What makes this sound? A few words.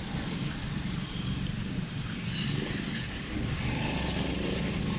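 vehicle engine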